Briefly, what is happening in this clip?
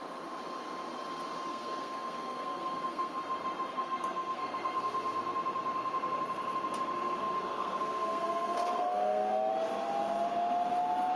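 Keihan 10000 series car 10101's IGBT-VVVF inverter and traction motors accelerating away from a standstill, heard from inside the car.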